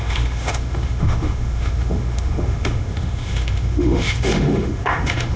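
Light clicks and ticks of a clear hard plastic card holder being handled as a trading card is fitted into it, over a steady low hum.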